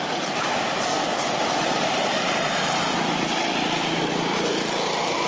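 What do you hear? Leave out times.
Steady drone of engines from nearby motor traffic.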